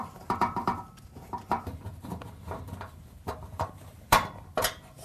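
Torx driver backing screws out of a washer's lower access panel: irregular small metallic clicks, taps and scrapes, with two sharp clicks about half a second apart near the end.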